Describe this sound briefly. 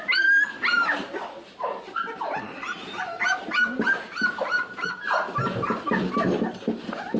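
A litter of month-old springer spaniel puppies whimpering and squealing in high, wavering whines, with the scratch and patter of paws on sawdust and wood.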